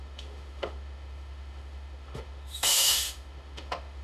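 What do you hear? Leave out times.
Scattered clicks, knocks and rattles of coffee gear being handled on a counter.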